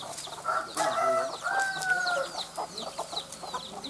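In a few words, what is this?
rooster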